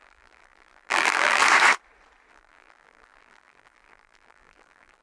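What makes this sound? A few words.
applause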